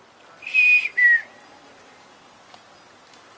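Two short, loud, high-pitched whistles about half a second in, the second shorter and falling in pitch.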